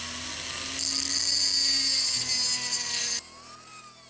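Handheld rotary tool with a small cut-off disc spinning fast and grinding into the model car's body: a high, hissing whine that gets louder about a second in as the disc bites, then cuts off suddenly about three and a half seconds in.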